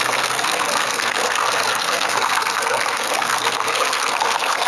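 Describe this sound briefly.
Shallow stream water flowing and trickling over stones close to the microphone, a steady, unbroken splashing.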